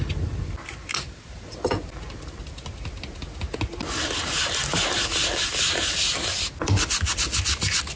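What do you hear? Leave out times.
Close-miked handling of craft supplies: taps, clicks and rubbing on a clear plastic storage box and a foam ink-blending tool.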